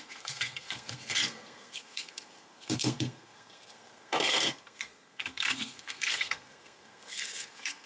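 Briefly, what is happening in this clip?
Small screws being undone with a screwdriver on a die-cast model car body: irregular clicks, scrapes and light knocks of metal and plastic parts being handled and set down.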